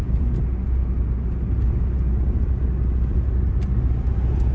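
Steady low rumble of a car driving at highway speed, tyre and engine noise heard inside the cabin.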